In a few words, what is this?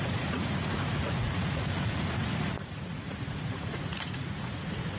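rain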